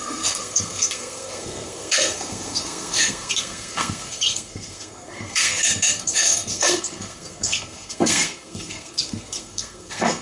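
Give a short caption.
Cumin seeds frying in hot oil in a small pan.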